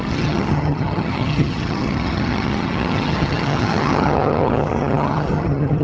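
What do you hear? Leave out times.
Tractor diesel engine running steadily under load as it works the field, with wind rumbling on the microphone.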